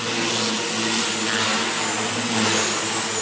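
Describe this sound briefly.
Electric Forza 450 RC helicopter flying: a steady rotor buzz with the whine of its electric motor.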